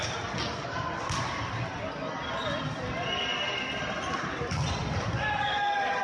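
Volleyball being hit during a rally: sharp smacks of hands on the ball, the loudest about a second in and again near five seconds, with players shouting calls between the hits.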